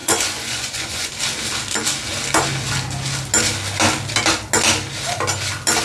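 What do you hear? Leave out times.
A slotted ladle scrapes and clinks irregularly against a metal kadai as dried red chillies and garlic cloves are stirred and tossed while they roast. The strokes come at uneven intervals, some much sharper than others.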